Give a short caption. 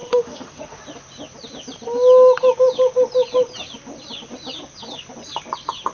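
Chickens clucking in a backyard coop.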